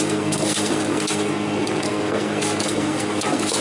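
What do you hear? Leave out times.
Pastry brush egg-washing a puff pastry sheet in a foil-lined baking tray: light, irregular taps and clicks over a steady low hum.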